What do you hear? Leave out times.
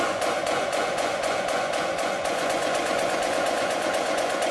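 Marching snare drum played without a break: a fast, even stream of strokes with regularly repeating accents over a continuous drum sound.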